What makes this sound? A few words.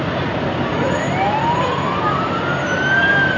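siren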